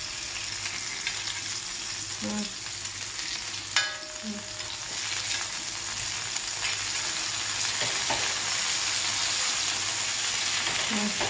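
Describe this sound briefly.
Pomfret steaks shallow-frying in a little oil on an iron dosa tawa: a steady sizzle, with a spatula scraping and knocking against the pan as the pieces are moved and turned.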